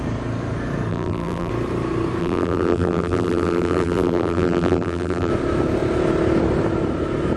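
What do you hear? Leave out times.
A motor vehicle's engine running steadily, its pitch drifting slightly up and down.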